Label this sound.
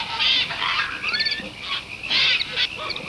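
birds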